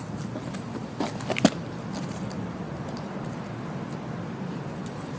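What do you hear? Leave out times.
Clicks and taps of a Newfoundland puppy's claws and carried stick on wet pavement.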